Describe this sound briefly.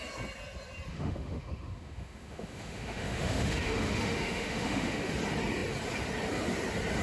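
Electric multiple-unit trains running past a station platform.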